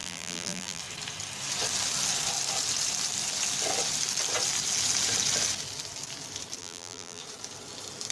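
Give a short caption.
Beef chapli kababs shallow-frying in oil on a flat black griddle: a steady sizzle with fine crackling spits.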